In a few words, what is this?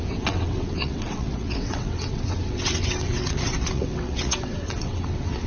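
chewing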